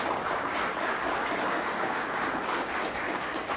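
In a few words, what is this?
applause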